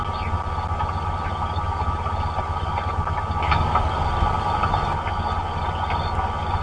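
Heavy rain: a steady hiss with a low rumble underneath and scattered sharp ticks of drops striking.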